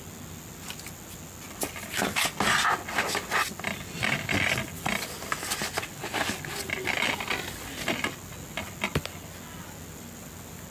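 Paper booklet and printed insert rustling while a plastic DVD case is handled: a run of soft rustles and small clicks, starting about one and a half seconds in and lasting about seven seconds.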